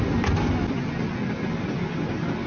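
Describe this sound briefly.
Loud, steady rumbling noise of a car, heard from inside it.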